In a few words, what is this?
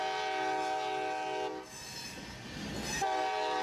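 train horn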